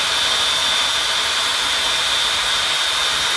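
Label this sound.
power drill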